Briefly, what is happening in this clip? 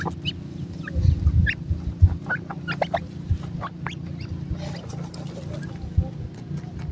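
Grey francolin foraging close by, giving low clucking calls, with many small ticks.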